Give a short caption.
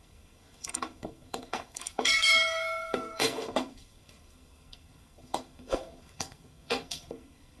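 Metal parts of an air stapler clicking and knocking as it is reassembled by hand with a hex key.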